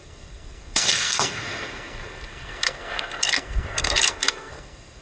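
A single shot from a suppressed Ruger American Gen II .223 Rem bolt-action rifle about half a second in, a sharp crack trailing off in echo. A quick run of sharp metallic clicks follows a couple of seconds later as the bolt is worked.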